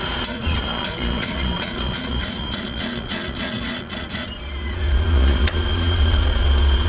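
Electric bench chainsaw-chain grinder running with a steady whine, its grinding wheel bounced lightly against a chain tooth in quick strikes, about three a second, for some four seconds from about half a second in. The wheel is feathered so it takes off as little metal as possible without overheating and bluing the tooth. After the strikes the motor runs on alone, with a single click.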